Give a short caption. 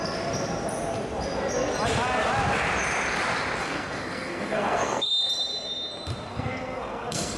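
Basketball bouncing on a wooden gym court during play, with players' voices calling out, echoing in a large sports hall.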